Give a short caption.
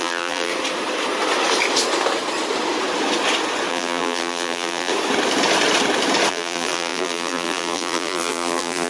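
Churning water from a cargo ship's propeller wash, with many sharp cracks and creaks as small motorboats are crushed between the ship's hull and the pier.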